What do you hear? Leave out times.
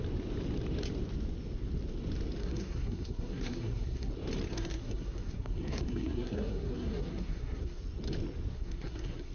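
Wind rushing over a helmet-mounted camera's microphone during a fast downhill mountain-bike descent, with tyres on dirt and frequent knocks and rattles from the bike over rough ground.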